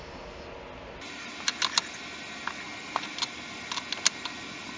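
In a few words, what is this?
differential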